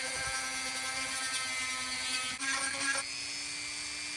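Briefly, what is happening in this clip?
Handheld rotary tool whining at high speed while its small bit grinds out the old knot from inside a plastic shaving-brush handle.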